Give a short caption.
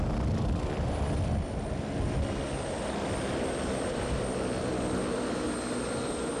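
MBB Bo 105 helicopter with its rotor beating and its twin turboshaft engines running, as it comes down from a hover onto the ground.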